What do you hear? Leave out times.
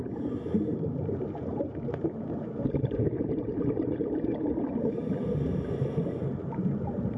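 Underwater ambience on a diver's camera: a steady low rumble of water.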